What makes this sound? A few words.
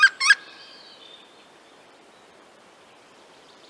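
green woodpecker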